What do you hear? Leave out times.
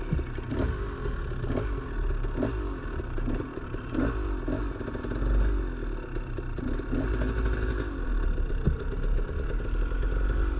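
Dirt bike engine running on a rough trail, its pitch rising and falling with the throttle, with scattered clattering knocks over rocky ground.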